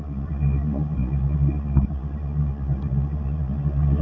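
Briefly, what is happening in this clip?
Tractor engine running steadily as it churns a flooded rice paddy: a continuous low rumble.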